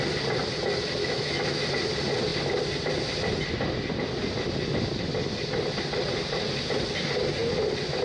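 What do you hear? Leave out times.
Narrow-gauge (2 ft 6 in) steam train running steadily along the track, with continuous wheel-on-rail clatter and running noise.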